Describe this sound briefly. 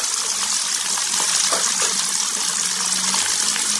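Pieces of rohu fish frying in hot oil in a pan: a steady high sizzle.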